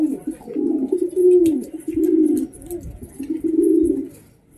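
White domestic pigeons cooing: a run of low, bending coos with short gaps between them, dying away shortly before the end.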